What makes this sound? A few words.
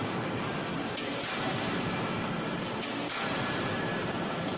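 forging hammer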